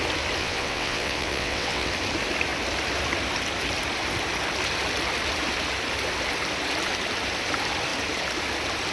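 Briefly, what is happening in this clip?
Shallow, rocky creek running steadily, its water rippling over stones and through a snag of sticks.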